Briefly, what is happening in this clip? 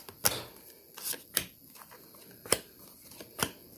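Tarot deck being shuffled slowly by hand.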